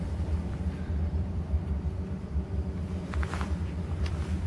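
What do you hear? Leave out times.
Diesel locomotive engine running with a steady low rumble, heard from inside the locomotive's cab.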